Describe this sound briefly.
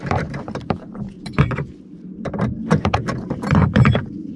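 A Torx key undoing a T27 Torx bolt in a car door card's pull-handle recess.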